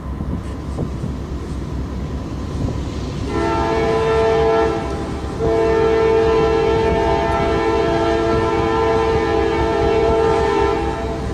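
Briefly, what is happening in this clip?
CSX GE AC4400CW diesel-electric locomotive sounding its multi-tone air horn.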